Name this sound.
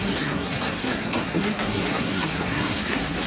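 train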